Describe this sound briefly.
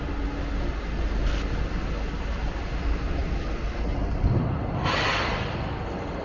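Train at a station platform: a steady rumble and hum.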